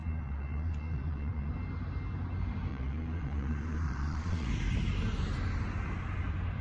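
A car passes close by on wet pavement: its tyre hiss swells and fades about halfway through, over a steady low rumble.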